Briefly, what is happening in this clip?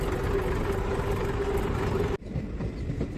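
Tractor's diesel engine running steadily while driving, heard from the driver's seat.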